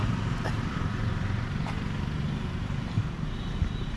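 A motorcycle passing close by on the street over a steady low rumble of road traffic.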